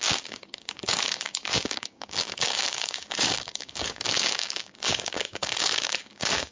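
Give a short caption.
A clear plastic bag crinkles around a foam Hello Kitty matcha cake-roll squishy as hands squeeze it again and again. It comes in repeated, uneven bursts of crackling with sharp snaps.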